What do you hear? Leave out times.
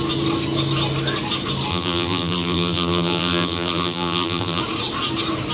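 Frogs and insects calling steadily around the pond: a high, buzzing chorus with a lower steady hum beneath.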